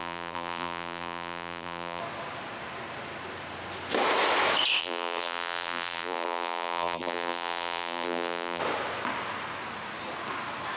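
Tennis point on an indoor hard court: a ball bounced a few times before the serve, then sharp racket strikes on the ball about a second apart during a rally, with a brief shoe squeak. A loud rushing noise sets in suddenly about three and a half seconds in and fades over several seconds.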